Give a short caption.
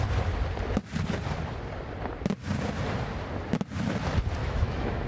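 Aerial firework shells bursting in quick succession.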